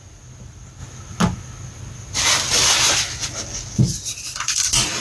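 Hand-handling noises on a work table: a light knock, about a second of rustling and scraping, then a thump and a quick run of clicks ending in a sharp knock.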